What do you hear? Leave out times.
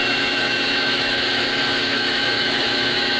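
Milling machine motor running steadily with a whine.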